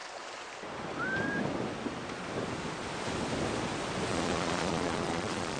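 Sea surf washing in with wind on the microphone, swelling from about a second in. A single short high chirp sounds about a second in.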